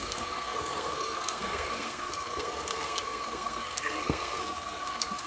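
Eggs, ham and cheese frying in a cast-iron skillet: a faint steady sizzle with a few small pops near the end, over a thin steady hum.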